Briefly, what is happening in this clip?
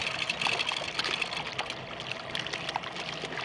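A large group of mukashi ogon koi splashing and churning the water surface as they feed.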